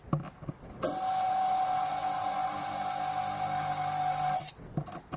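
Cordless drill running at a steady speed as it drills into a walnut panel through a jig, with blue tape on the bit. It stops after half a second, with a few light clicks, then runs again for about three and a half seconds and stops about four and a half seconds in, followed by a few clicks and knocks.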